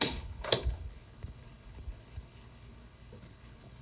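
Objects being handled on a wooden tabletop: two sharp knocks in the first second, then faint low room noise.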